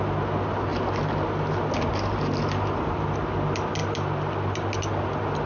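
Small plastic toy pieces being handled, giving a scatter of light clicks and taps, bunched in two quick groups a little past the middle. Under them runs a steady low hum.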